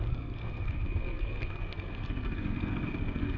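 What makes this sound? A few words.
dirt bike engine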